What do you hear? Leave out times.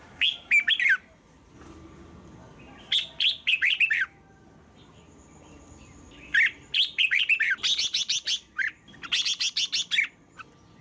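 Red-whiskered bulbul singing.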